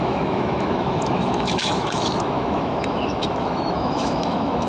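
Steady outdoor background rumble with a few short, light clicks and small water sounds, the loudest about two seconds in.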